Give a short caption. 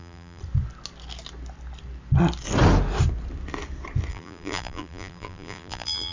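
Crisp fried birria taco being bitten and chewed.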